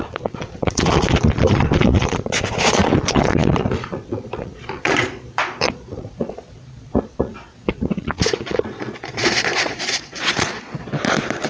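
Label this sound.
aluminium foil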